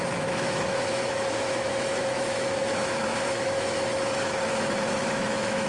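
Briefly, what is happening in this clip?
Metal lathe running under power feed while turning a step on aluminium bar stock, a steady mechanical whirr of the drive and gearing with a constant mid-pitched whine.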